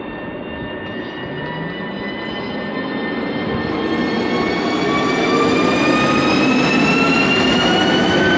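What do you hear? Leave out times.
A ČD electric multiple unit pulls away.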